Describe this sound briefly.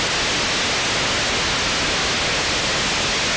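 Loud, steady hiss of static, like white noise, throughout.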